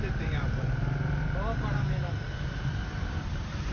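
Loud, steady construction noise: a continuous low rumble with a steady high tone on top, drowning out a man's speech, which comes through only faintly.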